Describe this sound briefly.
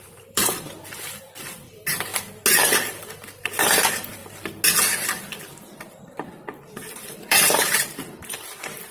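A metal spoon clinking and scraping against a stainless steel bowl as coated brinjal slices are stirred into beaten egg.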